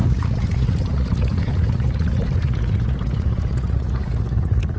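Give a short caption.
Water sloshing and splashing as a plastic fish crate is lifted out of shallow water and carried.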